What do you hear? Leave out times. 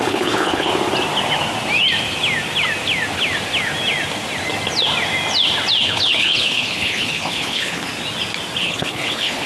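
Songbirds singing in repeated runs of high, down-slurred chirps.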